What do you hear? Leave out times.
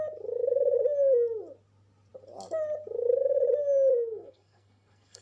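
An albino white ringneck (Barbary) dove, the Indonesian 'puter', cooing in a steady series.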